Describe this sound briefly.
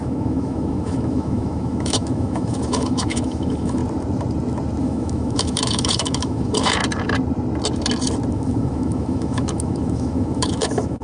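Scattered clinks, taps and scrapes of a metal belt buckle and small tools being handled and set down on a workbench, over a steady low hum.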